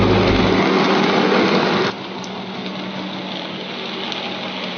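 A Hornby model train running along its layout track. The sound fades and then cuts off abruptly about two seconds in, leaving only a faint steady hum.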